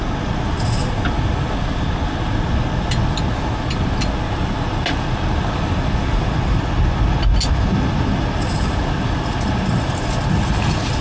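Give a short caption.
Heavy rain: a low, uneven rumble that swells and eases, with scattered sharp drips and clinks.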